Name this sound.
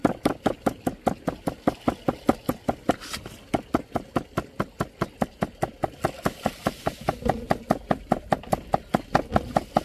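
knocking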